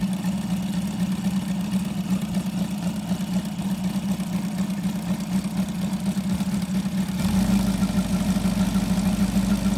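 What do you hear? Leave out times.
UMS 7-90 90cc seven-cylinder radial petrol engine running steadily on a test stand, turning a 24x10 propeller.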